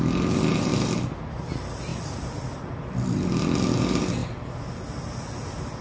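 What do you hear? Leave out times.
A sleeping man snoring through an open mouth.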